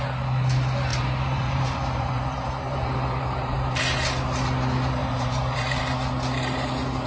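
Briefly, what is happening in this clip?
Engine of the crane lowering the sculpture running steadily, with several short bursts of hiss.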